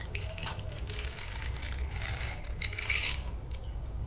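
Leptaden tablets rattling and clicking against plastic as they are tipped out of a plastic pill bottle into its cap, in a run of short bursts that is busiest a little after the middle.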